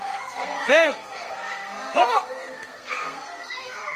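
Children playing in a group: running chatter and calling, with two loud shouts that rise and fall in pitch, about a second in and again just after two seconds.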